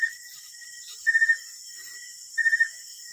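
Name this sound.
chirp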